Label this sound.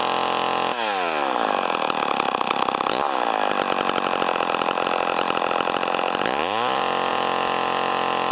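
chainsaw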